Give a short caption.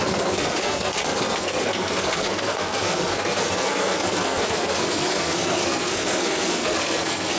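Washing machine with a brick in its drum, spinning and shaking itself apart: a continuous rapid banging and clatter of the drum against the casing as panels break off.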